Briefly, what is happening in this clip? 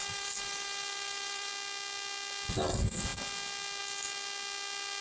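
Steady electrical hum with a ladder of whining overtones from a cheap wireless microphone, under the handling of a portable propane grill.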